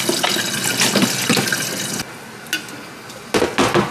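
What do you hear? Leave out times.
Home kitchen cooking sounds.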